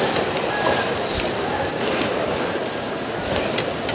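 Steady high-pitched insect chorus droning without a break, with a few faint ticks over it.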